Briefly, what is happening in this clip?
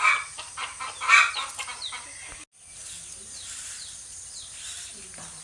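Chickens clucking, a string of loud bursts of rapid clucks.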